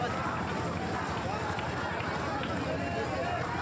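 Crowd chatter: many voices talking and calling over each other at once, at a steady level.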